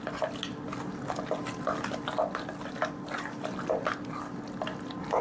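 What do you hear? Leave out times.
A utensil stirring a thick cream-cheese dip in a stainless steel mixing bowl, with irregular clinks and scrapes against the metal. A faint steady hum runs underneath.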